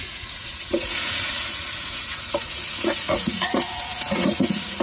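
Sliced onions and curry leaves sizzling in hot coconut oil in a large aluminium pot. From about three seconds in, a metal ladle stirring them clinks and scrapes against the pot.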